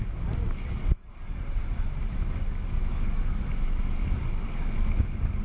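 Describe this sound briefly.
Wind buffeting the microphone and water rushing past a moving boat close to the waves, a steady heavy rumble.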